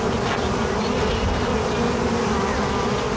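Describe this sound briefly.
Honey bees from an open hive buzzing in a steady, dense hum, with a few sharp clicks along the way.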